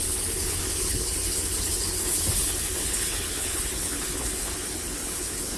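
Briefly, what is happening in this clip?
Lard sizzling under thick masa picaditas topped with salsa on a hot comal, a steady hiss as the fat begins to bubble.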